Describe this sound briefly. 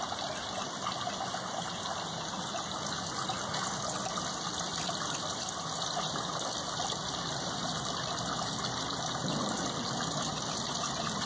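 Water trickling steadily from a garden water feature.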